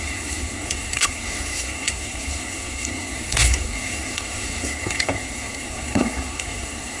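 Scattered clicks and knocks of plastic wiring connectors and parts being worked with a screwdriver, as a steering-column switch assembly is unplugged and freed. About eight separate clicks, the sharpest about three and a half seconds in.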